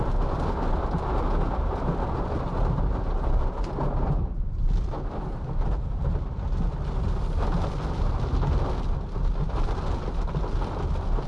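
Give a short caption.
Heavy rain on a Nissan Leaf electric car, heard from inside the cabin as a steady wash of noise over a constant deep rumble.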